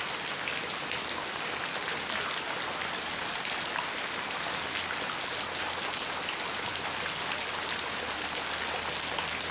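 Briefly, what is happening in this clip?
Heavy rain falling steadily: a dense, even hiss with many individual drops striking close by.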